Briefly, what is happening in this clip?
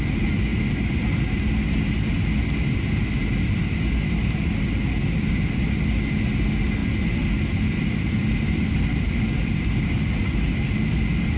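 Cabin noise of a Boeing 737-800 on final approach, heard from a window seat over the wing: a steady low rumble of airflow and its CFM56 engines, with a steady high tone running over it.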